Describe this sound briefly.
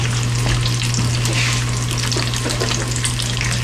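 Bacon strips sizzling and crackling in a frying pan, with frequent small pops, over a steady low hum.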